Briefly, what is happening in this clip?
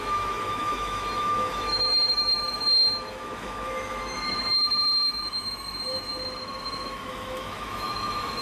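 A train moving at low speed with steady squeals from its wheels over a low rumble. Several squeal tones at different pitches fade in and out throughout.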